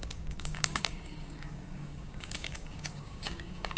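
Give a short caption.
Foil pouch of a MyLab CoviSelf rapid antigen test being torn open by hand at its notch and the test cassette pulled out.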